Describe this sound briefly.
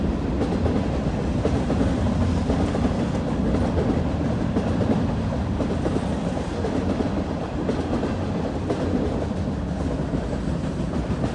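Freight train cars rolling steadily past below: a continuous rumble and clatter of steel wheels on the rails.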